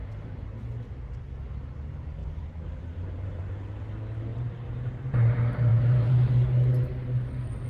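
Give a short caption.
City street traffic, a steady low rumble that slowly grows louder.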